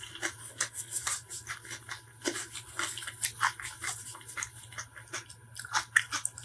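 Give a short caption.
Close-miked eating sounds.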